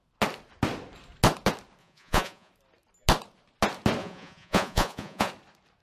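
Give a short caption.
Handgun gunfire: about a dozen sharp shots at uneven intervals, some louder than others, each trailing off in a short echo.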